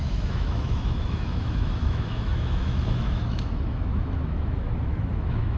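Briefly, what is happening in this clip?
City street traffic: a steady low rumble of passing vehicles.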